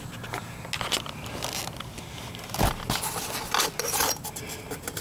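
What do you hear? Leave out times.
Irregular metallic clicks, clinks and rattles of hands working the mounting hardware of an outdoor security light fixture on its electrical box.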